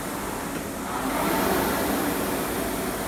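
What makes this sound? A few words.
rowing machine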